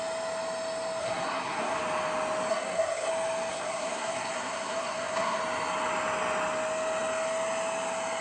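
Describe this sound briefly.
Portable carpet extractor running on suction alone: its motor holds a steady whine while the hand tool is drawn across a carpeted car floor mat, the suction hiss swelling and fading with each pass.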